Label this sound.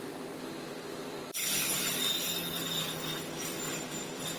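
MIG welder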